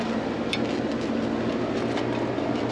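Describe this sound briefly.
Steady low machine hum, with knocks and scrapes from an aluminium extension ladder being handled and climbed.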